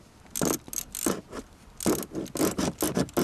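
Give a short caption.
Ratchet wrench with a 13 mm socket clicking in quick, irregular runs as it undoes a bolt on a gearbox's gear-selector housing.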